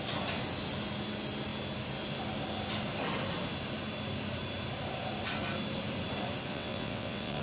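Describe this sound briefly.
Fabric printing machinery running with a steady hum and a faint high whine, broken by a few sharp clicks.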